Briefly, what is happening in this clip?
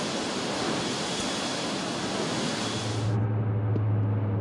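Rushing wind and engine noise at the open jump door of a C-130 Hercules in flight.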